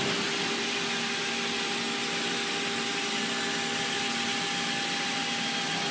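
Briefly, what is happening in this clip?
CNC router running.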